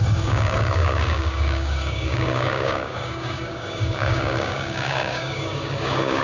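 Gaui X7 electric RC helicopter flying 3D aerobatics: its main rotor whooshes and its motor whines, the sound swelling and fading as it tilts and flips.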